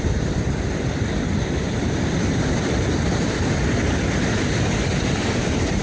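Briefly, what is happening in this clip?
Large ocean surf breaking and washing on the shore, a continuous rushing noise with wind buffeting the microphone.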